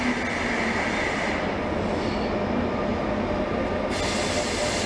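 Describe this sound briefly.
ÖBB Railjet train running slowly through the station: steady rumble of wheels on rails with wheel squeal.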